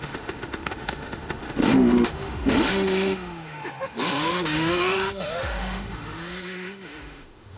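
Dirt bike engine running at low revs, then revved hard about two and a half seconds in, its pitch rising and falling several times before it fades away.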